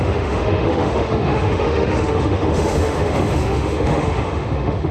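Indian Railways sleeper coaches of an express train running past at speed, with the clickety-clack of wheels over rail joints and a steady rush of rolling noise. The sound eases a little near the end.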